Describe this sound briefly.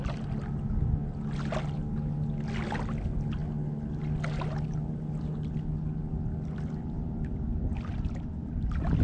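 A motor running steadily.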